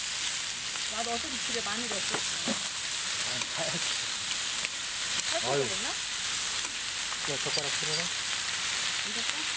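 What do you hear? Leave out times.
Pork nape and jowl meat sizzling steadily in its fat on a flat griddle plate, as metal tongs turn the pieces.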